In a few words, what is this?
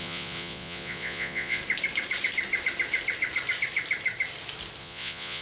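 hose spray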